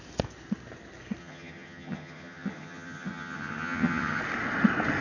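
Footsteps on wet pavement, a little under two a second, while the hiss of a car's tyres on the wet road grows steadily louder from about halfway through as the car approaches.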